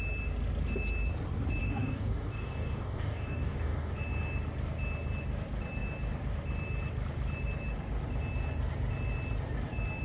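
Truck reversing alarm beeping evenly, about two high beeps a second, over the steady low rumble of the truck's engine. The alarm sounds because reverse gear is engaged and the truck is backing slowly.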